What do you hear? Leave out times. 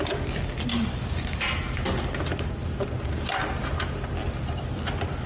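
Plastic hose couplings clicking and knocking against the connection ports of a TECOtherm NEO cooling unit as gloved hands work them in. About a dozen scattered clicks.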